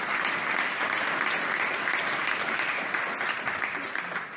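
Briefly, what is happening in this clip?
Audience applauding.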